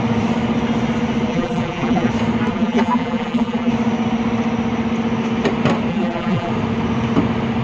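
Steady mechanical hum holding one constant pitch, with a few light clicks and knocks about five and a half seconds in and again near the end.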